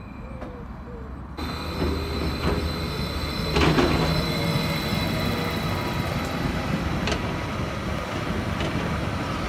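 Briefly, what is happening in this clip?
Electric multiple-unit passenger train running past close by: steady rumble of wheels on rail.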